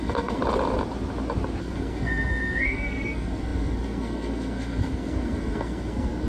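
A short whistle of two held notes, the second a step higher, after a brief clatter of clicks about half a second in, over a steady low hum.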